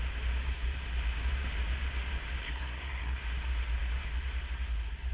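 Steady wind buffeting on a motorcycle-mounted camera's microphone while riding at road speed, a heavy low rumble over an even rush of road and engine noise.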